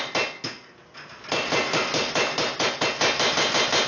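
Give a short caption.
Homemade motor-driven power hammer.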